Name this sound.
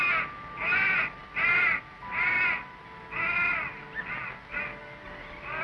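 crow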